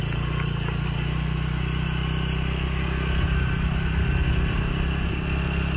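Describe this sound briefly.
Motor scooter's engine running steadily on the move, over an even rushing noise.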